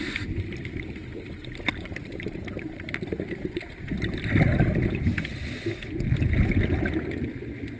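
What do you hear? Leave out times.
Scuba regulator breathing heard underwater through a camera housing.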